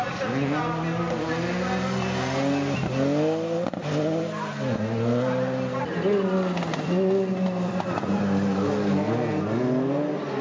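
Ford Fiesta rally car's engine revving hard through tight corners, its pitch climbing and then dropping sharply several times at gear changes and lift-offs.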